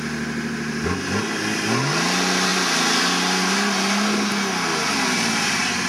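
Off-road 4x4's engine running at a steady pitch, then revved up and down several times from about a second in, as the truck works its way up and over a culvert on a steep bank.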